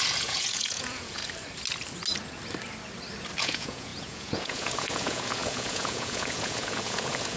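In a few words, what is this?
boiling curry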